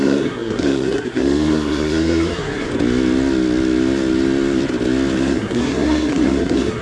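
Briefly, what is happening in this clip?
KTM 300 XC two-stroke single-cylinder dirt bike engine revving up and down again and again as the throttle is worked.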